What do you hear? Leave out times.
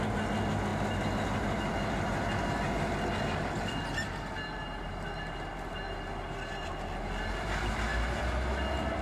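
South Shore Freight EMD diesel locomotives, non-turbocharged 16-cylinder two-stroke engines, passing close by with a heavy engine rumble and wheel noise on the rails.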